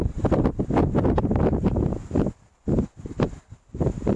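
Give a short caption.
Wind buffeting the camera's microphone.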